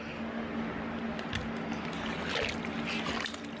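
A few light knocks and scrapes as a countertop grill's greasy plate is handled over a crock pot, over a steady hum.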